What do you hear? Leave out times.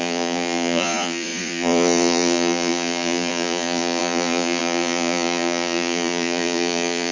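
Metal lathe turning a metal bar: a steady whine of motor and gearing with the hiss of the cut.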